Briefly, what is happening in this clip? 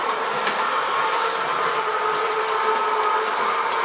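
H0-scale model S-Bahn class 420 train running on the layout track: a steady motor whine with clicking from the wheels over the rails.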